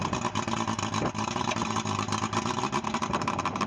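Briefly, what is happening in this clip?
Yamaha 130 hp two-stroke V4 outboard running on a test hose with its propeller spinning, in a test run of a newly replaced lower unit.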